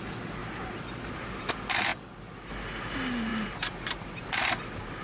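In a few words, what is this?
camera shutter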